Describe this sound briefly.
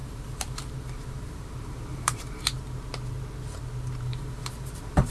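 Small craft scissors snipping a paper cutout: light, irregular snips and clicks.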